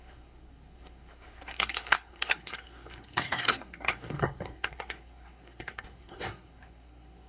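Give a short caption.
Plastic food pouch crinkling and rustling in bursts as it is handled, opened and emptied into a bowl.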